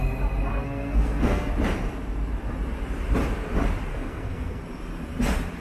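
Hong Kong double-decker electric tram running along its street track: a steady low rumble, with the wheels clacking in pairs over rail joints, three pairs about two seconds apart.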